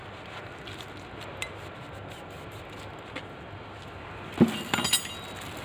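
Metal parts and tools clinking against each other: a few faint handling clicks, then a quick cluster of sharp, ringing clinks about four and a half seconds in.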